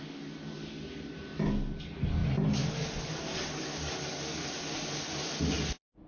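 Overhead rain shower head turned on: a couple of knocks, then water spraying steadily from about two and a half seconds in, cutting off suddenly near the end.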